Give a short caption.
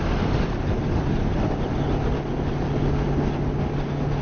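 1996 Kawasaki Ninja ZX-11's inline-four engine running at a steady highway cruise, heard from the rider's seat with wind rushing over the microphone.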